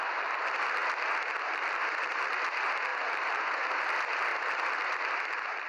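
Large theatre audience applauding: a dense, steady clatter of many hands clapping that begins to die down near the end.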